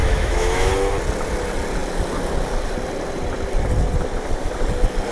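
Peugeot Jetforce scooter riding over cobblestones: a dense jolting rumble from the wheels and suspension, with the engine note rising briefly about half a second in.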